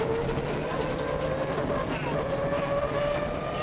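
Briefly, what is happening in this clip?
Subaru Impreza 555 rally car's turbocharged flat-four engine heard from inside the cabin, pulling hard at speed.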